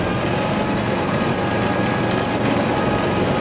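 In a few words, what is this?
engine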